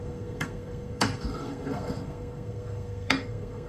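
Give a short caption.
A ladle clinks and knocks against a cooking pot as a pot of curry is stirred: a dozen or so sharp clinks at irregular intervals.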